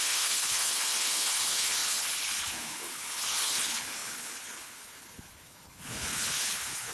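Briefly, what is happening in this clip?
Hunslet Austerity saddle-tank steam locomotive hissing steam as it moves slowly.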